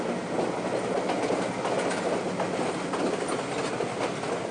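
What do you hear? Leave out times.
Passenger train and the manual rail trolley coupled behind it rolling slowly along the track, steel wheels clicking irregularly over the rail joints over a steady rumble.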